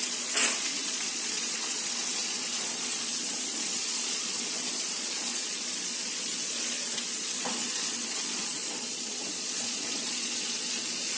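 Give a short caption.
Spiced boiled chickpeas sizzling steadily in hot oil in a pan as they are stir-fried.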